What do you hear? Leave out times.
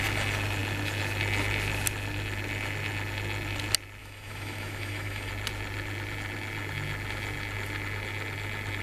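Steady low hum with an even hiss from the small motor of a rotating LED display base turning a glass crystal.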